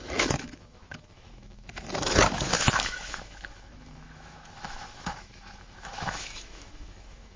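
Leaf litter, ferns and twigs rustling and crunching as a player moves through woodland undergrowth, in several separate bursts, the longest about two to two and a half seconds in.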